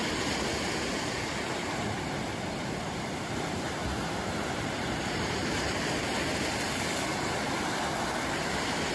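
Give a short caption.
Sea surf breaking over rocks and washing up a sandy beach.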